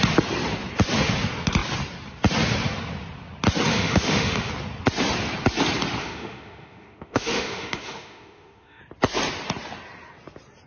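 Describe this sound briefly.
Aerial fireworks finale.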